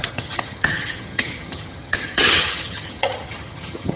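Bare hands working loose potting mix in a plastic tub: scattered sharp clicks and scrapes, with a louder rustling shove of the mix about two and a half seconds in.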